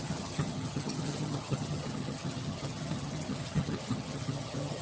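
Onions, ginger, garlic and green chilies frying in oil in a heavy-bottomed kadai: a faint, steady sizzle, with a few light knocks of the wooden spatula against the pan.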